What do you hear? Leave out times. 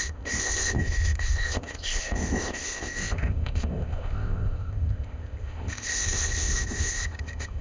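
Overhead fishing reel being cranked against a heavy fish.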